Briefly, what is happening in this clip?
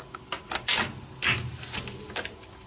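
Small magnetic balls clicking as they snap together and are pressed and shaped with a plastic card: irregular sharp clicks, a few louder than the rest.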